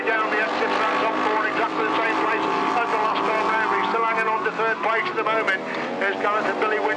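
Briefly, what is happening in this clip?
Several 1000cc racing sidecar outfits' engines running and revving hard together, their pitches rising and falling.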